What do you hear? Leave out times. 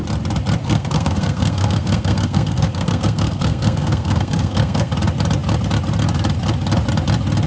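Dirt modified race car's V8 engine running at idle close by, a loud, rapid pulsing beat.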